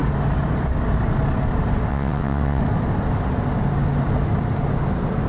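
Steady low mechanical drone of an engine or motor running at a constant speed, with a continuous low hum and no sudden events.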